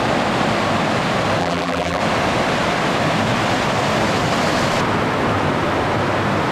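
Mountain stream rushing over rock ledges and small cascades in a steady, even rush of water, running full after rain. The hiss turns slightly duller about five seconds in.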